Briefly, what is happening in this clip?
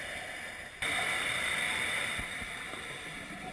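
Scuba regulator breathing heard underwater.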